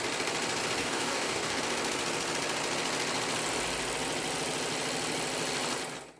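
Brother 1034DX serger (overlocker) running steadily at speed while stitching a seam, then slowing and stopping a little before the end.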